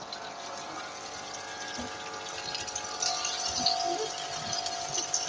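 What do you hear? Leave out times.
Chopped tomatoes sizzling softly in oil in a frying pan as they begin to give off their juice.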